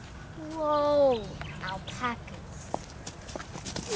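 A person's voice making a drawn-out cry that falls steeply in pitch about a second in, followed by a couple of short, quack-like calls.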